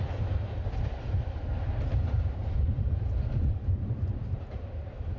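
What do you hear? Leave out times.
Double-stack container cars of a freight train rolling past.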